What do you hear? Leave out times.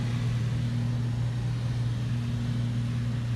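Twin-engine propeller plane's engines droning, heard from inside the passenger cabin in flight: a loud, steady low drone with a slow, uneven pulsing as the two propellers beat against each other.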